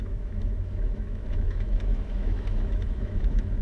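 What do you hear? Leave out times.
A bicycle being ridden along a road in traffic: a steady low wind rumble and road noise on the bike-mounted camera's microphone, with light rattling clicks and cars passing close by.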